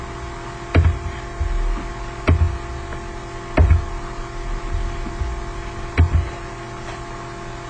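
Steady electrical hum from the recording setup, broken by about five short, sharp clicks or knocks, two of them close together about six seconds in.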